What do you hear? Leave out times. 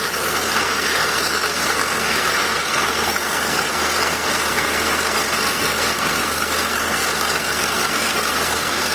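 Kaishan KL511 top-hammer rig drilling a blast hole in rock. Its Montabert HC170 hydraulic rock drill hammers continuously over the running engine of the rig, making a loud, steady, dense noise that holds even throughout.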